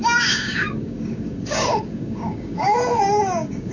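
A six-month-old baby vocalising in three short high-pitched babbles, the longest about a second long near the end, over a steady low background hum.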